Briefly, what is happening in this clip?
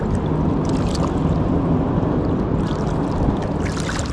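Magnet-fishing rope and magnet being worked in the water and pulled up, with water splashing and dripping, over a steady low hum.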